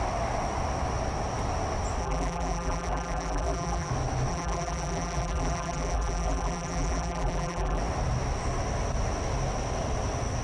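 Insects trilling in one steady, unbroken high tone over a low, even background rumble.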